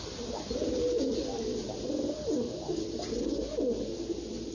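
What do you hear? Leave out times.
Domestic pigeons cooing continuously in overlapping, warbling calls.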